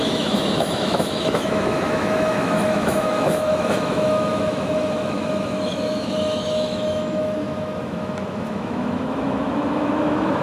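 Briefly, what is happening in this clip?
Electric trains at a station. First an EN76 Elf electric multiple unit moves past with a steady whine and clicking wheels.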